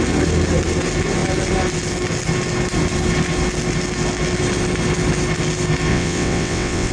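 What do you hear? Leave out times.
Arc welding in progress.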